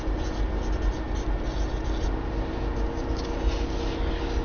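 Pen writing on a paper card: a run of short, irregular scratching strokes.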